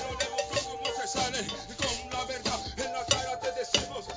Cra., Cali, Valle del Cauca, Colombia - Puerto Resistencia
Expresión artística durante el paro cívico de 2019 en el sector de Puerto Rellena. Raperos y cantantes pidiendo mejores condiciones de vida.
29 November 2019, 11:16